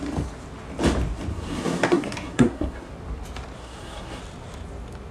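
Handling noises: a few short soft knocks and rustles, about one and two seconds in and again just after, with quiet between.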